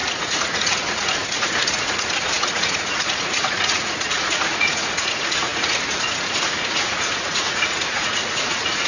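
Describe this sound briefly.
Automatic wire mesh weaving machine running: a steady, dense metallic clatter of rapid clicks and rattles.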